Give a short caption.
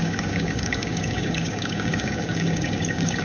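Aquarium air bubbler and filter water: steady bubbling and trickling, with a faint steady hum underneath.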